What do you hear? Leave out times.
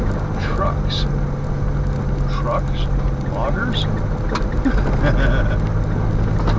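A vehicle driving down a gravel road in first gear.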